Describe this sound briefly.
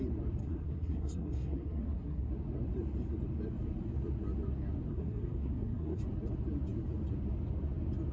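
Steady road and engine rumble inside a car cruising at highway speed, with scattered light ticks.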